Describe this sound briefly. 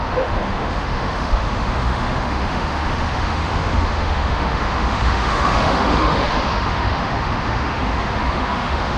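City street traffic: a steady wash of road noise with several vehicles passing.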